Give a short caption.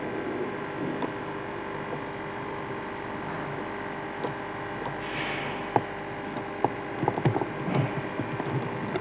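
Steady electrical hum made of several held tones.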